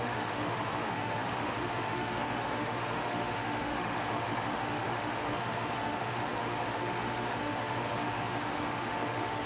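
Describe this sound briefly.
2001 Carrier 5-ton air conditioner running steadily: a constant hum with a few held tones over an even, airy fan noise.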